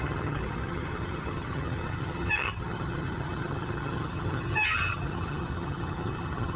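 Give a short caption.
School bus engine idling steadily with a low rumble.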